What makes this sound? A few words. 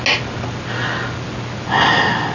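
booklet pages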